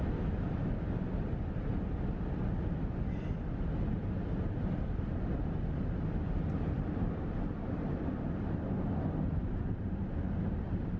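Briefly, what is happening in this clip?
Steady low rumble of a car travelling at expressway speed, heard from inside the cabin: tyre and road noise with some wind noise.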